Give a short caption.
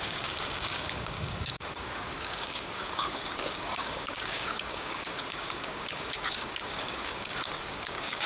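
Close-up eating sounds: chewing, lip smacks and small crackles as cooked worms are picked apart by hand and eaten.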